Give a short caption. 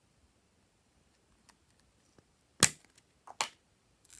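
A plastic slime tub clicks and its lid snaps open.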